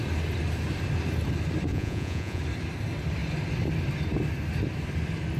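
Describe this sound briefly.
Passenger coaches of an arriving train rolling past on the rails with a steady rumble.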